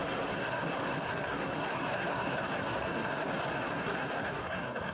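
Small steam engine running steadily with a fast, even beat and a rushing steam sound. It eases slightly about four and a half seconds in.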